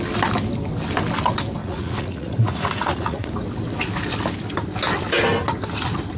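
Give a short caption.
Hands squishing and kneading raw meat, potatoes and sliced onions with spice paste in a steel bowl: irregular wet squelches and small clicks.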